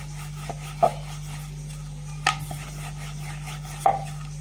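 Wooden rolling pin working dough on a round wooden rolling board: three sharp wooden knocks, about a second in, midway and near the end, the last the loudest, over a steady low hum.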